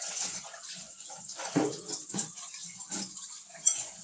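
Dishes being washed by hand at a kitchen sink: water splashing and trickling, with short knocks and clinks of the dishes, the loudest about two seconds in.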